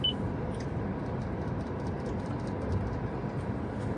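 Steady hum of a car heard from inside its cabin, with a short high beep about a quarter of a second in.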